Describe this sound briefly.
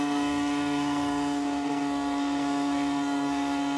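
Single-cylinder two-stroke engine of a TM SMR 125 supermoto through an HGS aftermarket exhaust, held at high revs under way with a steady, high, buzzing note. The pitch steps down a little a few times and sinks slowly.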